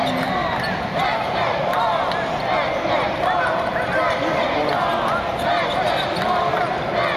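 Basketball dribbled on a hardwood court, with many short squeaks of sneakers on the floor over steady crowd chatter in a large arena.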